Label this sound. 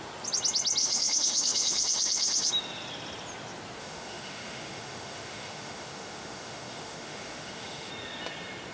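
songbird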